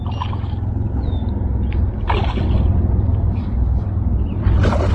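Hooked bass splashing at the water's surface as it is reeled in close to a kayak, the splashes louder and more frequent near the end, over a steady low rumble.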